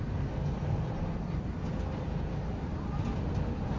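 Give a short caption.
Steady low rumble of a Chao Phraya river tourist boat's engine running.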